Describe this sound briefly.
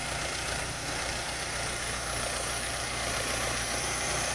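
Backhoe loader's engine idling steadily.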